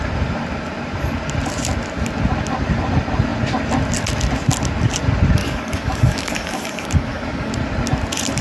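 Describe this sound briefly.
Plastic VCD cases in cellophane wrappers handled and shuffled by hand: irregular clicks, crinkles and rubbing, over a low rumble of handling noise.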